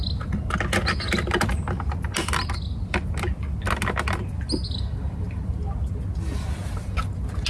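A compass trim ring being twisted and pressed onto the compass housing in a wooden bulkhead: irregular small clicks and knocks, with one sharp click about two seconds in, over a steady low hum.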